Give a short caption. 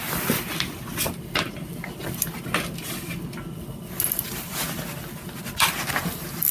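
Hand ratchet clicking as it backs out an aluminium-block engine's oil pump mounting bolt, in scattered soft ticks.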